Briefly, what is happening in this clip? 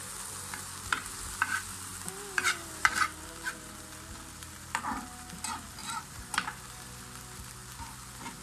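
Bite-sized boneless chicken pieces sizzling in oil in a frying pan while a metal spatula scrapes and taps against the pan as they are stirred.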